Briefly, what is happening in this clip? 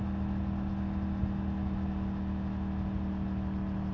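Triumph Tiger 900 Rally Pro's three-cylinder engine with its stock exhaust, heard from the rider's seat while cruising at a steady throttle. The engine note holds one even pitch throughout, with no revving up or down.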